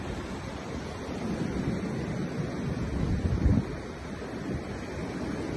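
Ocean surf breaking on a beach, with wind buffeting the phone's microphone in low gusts.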